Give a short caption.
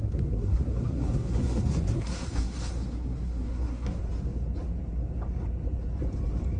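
Running rumble of a Mugunghwa-ho passenger train heard from inside the carriage, with a few clicks from the wheels and the car.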